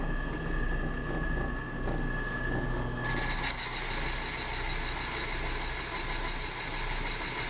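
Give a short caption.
Porter Cable 15-inch drill press running with a steady whine.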